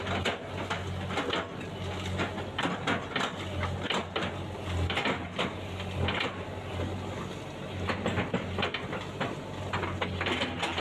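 Hydraulic excavator's diesel engine running with a steady low hum that swells and eases, while its bucket tips out wet soil, with irregular clattering and knocking from dirt and clods falling and from the bucket's metal.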